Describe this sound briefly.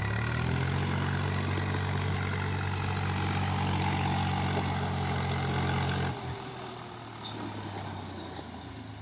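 Farm tractor's diesel engine running under load as it pulls a loaded trailer through mud, holding a steady note.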